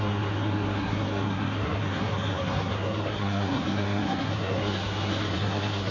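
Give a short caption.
Ford TW-30's turbocharged six-cylinder diesel engine running steadily under load while pulling a New Holland 4860S large square baler, with the baler's machinery running.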